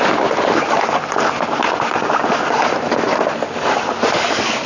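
Rummaging through a bag: irregular rustling with many small clicks and knocks as objects inside are moved about.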